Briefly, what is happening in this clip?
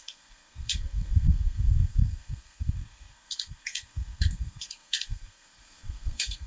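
Slow typing on a computer keyboard.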